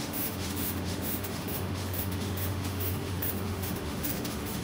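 Aneroid blood pressure cuff being pumped up by hand with its rubber bulb: a quick regular run of short airy hisses, about two squeezes a second, as the cuff inflates toward 200 mmHg.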